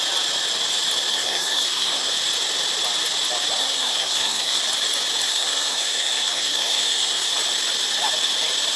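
A steady, high-pitched drone of a forest insect chorus, with faint scattered chirps.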